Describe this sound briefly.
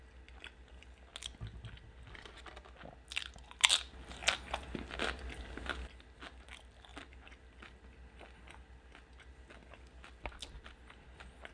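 Close-miked biting and chewing of a shrimp burrito, in several bouts of bites and chews with quieter stretches between.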